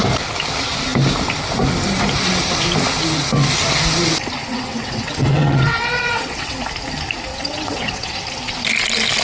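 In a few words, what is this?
animal call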